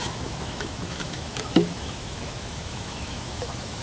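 Small clicks from handling a plastic canteen as it is opened and tipped to pour, with one sharper hollow knock nearly two seconds in, over a faint outdoor background hiss.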